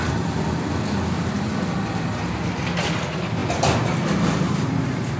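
A small engine running steadily, with one sharp knock about three and a half seconds in.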